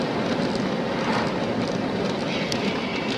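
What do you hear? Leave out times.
Steady road and tyre noise from inside a car driving at highway speed.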